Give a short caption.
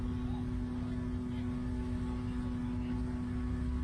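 An engine running at a constant speed, giving a steady, even-pitched drone that never changes, over a wash of background noise.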